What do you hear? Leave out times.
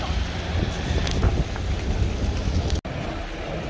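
Town-street traffic: motor vehicles running past with a heavy low rumble, mixed with people's voices.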